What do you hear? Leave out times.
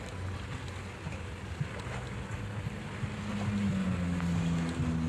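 Low rumble of a yacht's engine running, with wind on the microphone.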